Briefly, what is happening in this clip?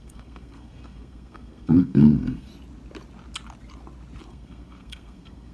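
A person chewing crispy cornmeal-fried fish, with small crunches and wet mouth clicks.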